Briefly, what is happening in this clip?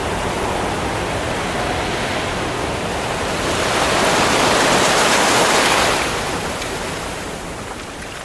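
Ocean surf.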